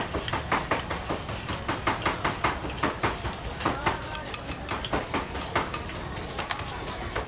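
Rapid, regular knocks of a kitchen utensil on a hard surface, about three or four a second, over a steady low rumble. There is a brief high metallic ring about four seconds in.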